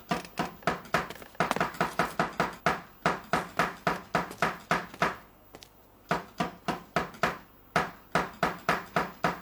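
Someone knocking on a door over and over, about three to four knocks a second, in long runs with two short breaks.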